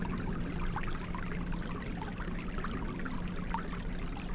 Keifer Creek, Ballwin, Missouri, USA - Keifer Creek
Environmental recording at this bend in Keifer Creek. Creek named for the Keefer family. Recording includes distant construction equipment sounds from Kiefer Creek Road.
Missouri, United States, January 2022